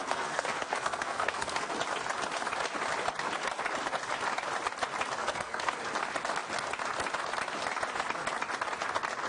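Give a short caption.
An audience applauding: dense, even clapping at a steady level.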